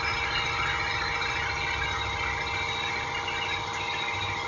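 Turret milling machine cutting a hole in a metal plate: a steady high squeal from the cutter in the metal over the low hum of the machine.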